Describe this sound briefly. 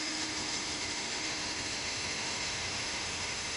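Bandsaw running steadily, its blade cutting into a wooden block that is fed slowly along a curved line.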